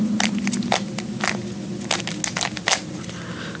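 A 3x3 Rubik's cube being turned rapidly by hand: a quick, irregular run of plastic clicks and clacks as its layers snap round.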